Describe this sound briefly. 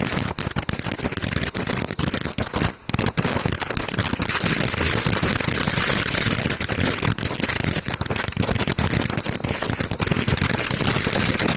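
Nico Europe CO2-neutral ground firework fountain burning.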